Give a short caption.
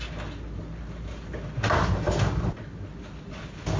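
Kitchen handling sounds.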